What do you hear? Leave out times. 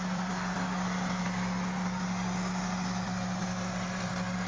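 Rice combine harvester running steadily, a continuous engine drone.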